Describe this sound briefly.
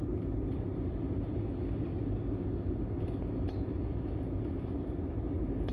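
Steady cabin rumble of an Airbus A320-200 airliner on approach, its engines and airflow heard from inside the cabin.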